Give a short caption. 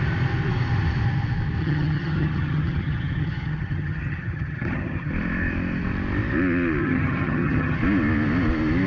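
Single-cylinder four-stroke dirt bike engine at race pace, its pitch repeatedly climbing under throttle and dropping off as the rider shifts and backs off for corners and jumps, heard from the rider's onboard camera.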